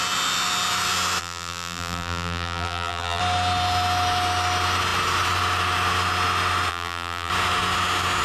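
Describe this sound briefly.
APS3000 CNC surfboard shaping machine running its circular cutting blade through a polyurethane foam blank: a steady high whine from the spinning blade over a low machine hum and the hiss of cutting.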